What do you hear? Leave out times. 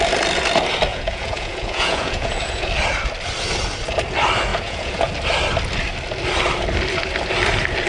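Cyclocross bike ridden hard over rough ground: wind rushing on the microphone, with frequent rattles and knocks from the bike over bumps.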